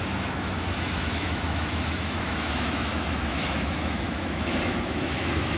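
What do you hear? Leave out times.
Boeing 737-800's twin CFM56-7B turbofan engines running at approach power as the airliner passes low on final approach with gear down.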